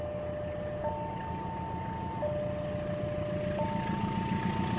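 Railway level-crossing warning signal sounding an alternating two-tone chime, a higher and a lower note each held about a second and a half. Under it is the rumble of an approaching diesel train, growing louder.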